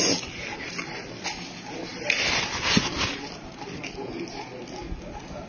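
A person eating pounded yam and soup by hand, with close-up wet chewing and mouth sounds and a couple of short, louder noisy bursts near the start and around the middle.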